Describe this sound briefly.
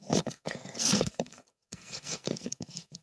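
Phone being handled and moved about close to its microphone: irregular rustling, scraping and knocks.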